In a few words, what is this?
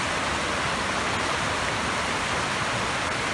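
stream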